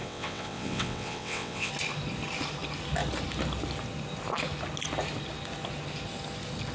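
Eating rice by hand: fingers working rice on a plate and chewing, with a few sharp clicks and mouth smacks, the loudest about four and a half seconds in. A faint steady hum runs underneath.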